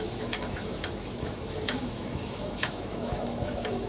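Hot oil sizzling in a frying pan with spiny gourd pieces and dried red chillies, a wooden spatula giving a few light clicks against the pan as the fried pieces are lifted out.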